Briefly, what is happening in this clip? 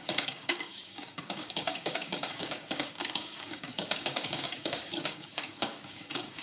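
Wire whisk rattling rapidly against the sides and bottom of a stainless steel saucepan as thick crème pâtissière is stirred nonstop over low heat so it doesn't catch.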